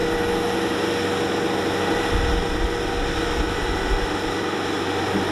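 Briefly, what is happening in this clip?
Kubota combine harvester's diesel engine running steadily under harvesting load, a low hum with the whine of its working machinery.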